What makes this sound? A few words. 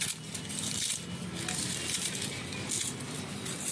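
scissors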